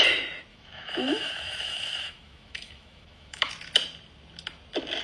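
Aerosol whipped-cream can spraying: a short burst of hiss, then a steady hiss lasting over a second as the cream is sprayed. A few short clicks and smacks follow as the cream-topped pickle is bitten and eaten.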